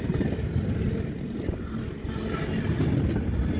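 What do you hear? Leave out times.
Freight train of tank wagons passing at speed: a steady low rumble of wheels on rails.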